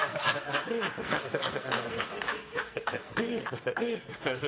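A man and a woman laughing together at a joke, in chuckles and short bursts, with others in the room laughing along.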